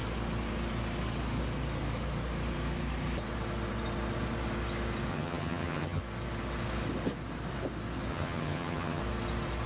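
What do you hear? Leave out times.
Heavy diesel engines of a truck-mounted concrete boom pump and transit mixer running steadily while concrete is pumped.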